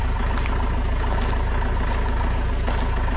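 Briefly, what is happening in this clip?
Heavy truck engine idling steadily with a low, even hum.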